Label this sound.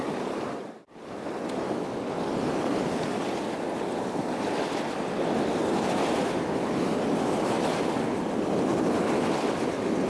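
sea waves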